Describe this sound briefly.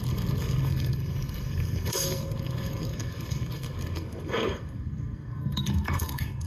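Kitchen utensil sounds over a low steady rumble.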